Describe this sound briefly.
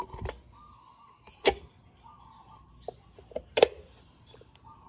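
Birds chirping on and off.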